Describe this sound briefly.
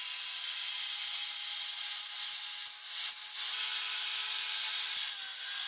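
Homemade table saw running steadily while its blade is cranked up through the zero-clearance insert, cutting the insert's slot.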